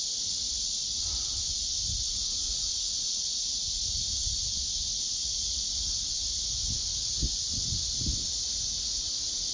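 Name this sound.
cicadas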